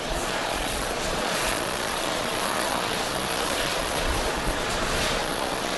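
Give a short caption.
Boeing 737-700 airliner's CFM56-7B jet engines running through touchdown and the landing rollout.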